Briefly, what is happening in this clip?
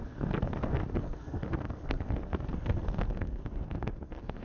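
Wind buffeting the microphone aboard a motorboat running at speed, with the rush of the hull and spray through choppy water and irregular thuds.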